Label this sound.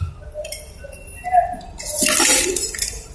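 wire stripping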